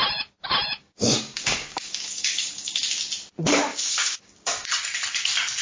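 Wet food mess of raw chicken scraps and cracked egg being slapped, smashed and smeared by hand on a tiled floor. Short wet slaps come first, then a stretch of squelching and scraping, a heavier splat about midway, and more slaps before it stops abruptly.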